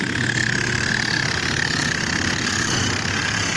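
Electric rotary car polisher running with a wool buffing pad on a car's paint: a steady high motor whine that sags slightly in pitch in the first second and a half, over a fast rattling hum. It is a noise the workers put down to worn gears in the polisher.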